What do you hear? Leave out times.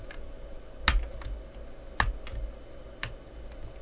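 Irregular sharp plastic clicks and taps, about a dozen, from fingers pressing a small taillight piece into the rear of a scale model Corvette body, which resists going in. Under them runs a dull low rumble of handling bumps on the desk.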